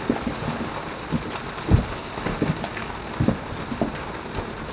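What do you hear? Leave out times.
Irregular crackling and popping from a compressed innerspring mattress expanding inside its plastic wrap, with the wrap crinkling.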